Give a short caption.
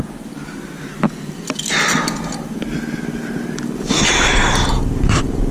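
A rock climber moving up a limestone face: metal gear on the harness clicking and clinking, and hands and climbing shoes scuffing the rock.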